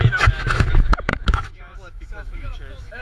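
Knocks and rubbing on a handheld action camera's microphone as it is turned around, over a low rumble, for about two seconds. Then, a little after two and a half seconds in, several people start a loud, long held group yell.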